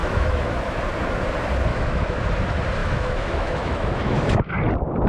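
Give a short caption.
Loud, steady rush of water and air over a rider sliding down an enclosed water slide.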